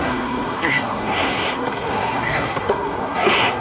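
Nissan 350Z's warning chime giving two short beeps, about a second in and again about two and a half seconds in, over a low steady hum, with the engine not started. Two brief hissy noises come between, the louder one near the end.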